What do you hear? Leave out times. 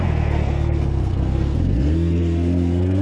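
Sport motorcycle engine heard from the rider's seat.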